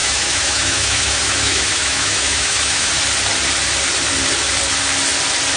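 Diced beetroot, potato and green chillies sizzling steadily in coconut oil in a frying pan over a low gas flame.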